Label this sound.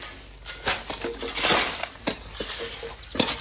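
knocking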